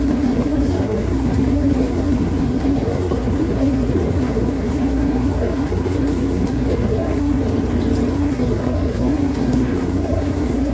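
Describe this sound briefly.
Home aquarium's filter and air bubbler running: steady trickling and bubbling water over a constant low hum.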